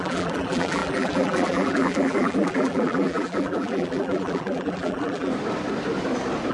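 Model train running along a layout's track, a steady dense rattle of wheels on rail.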